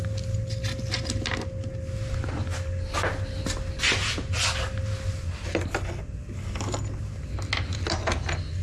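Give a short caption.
Small metal hardware (bolts, nuts and washers) being handled and picked through in a parts tray, an irregular scatter of light clinks, taps and scrapes, over a steady low hum.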